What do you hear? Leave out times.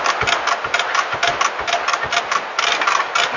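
Hand-operated come-along ratchet winch being cranked.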